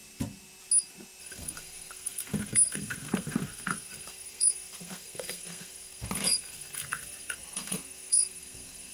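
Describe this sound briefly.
Plastic filament spools being swapped on a 3D printer's frame-mounted holder: irregular clicks, knocks and rustles as the spool is handled and the filament end is pulled free.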